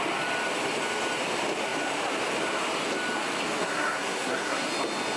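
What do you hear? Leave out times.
Jet airliner cabin noise: a steady rush of engine and air noise with a faint high whine running through it, and passengers talking indistinctly in the cabin.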